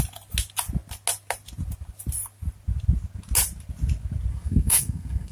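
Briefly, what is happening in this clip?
Handling noise from a USB cable being handled.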